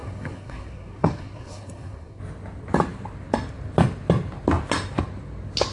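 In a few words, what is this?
dog paws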